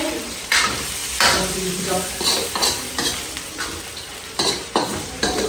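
Chicken frying in a kadai over a gas flame, with a steady sizzle, while a spatula stirs it and knocks and scrapes against the pan. The two loudest knocks come a little after one second and just before one and a half seconds in, and lighter ones follow.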